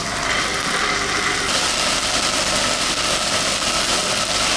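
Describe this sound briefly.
Beef burger patty frying in oil in a nonstick pan.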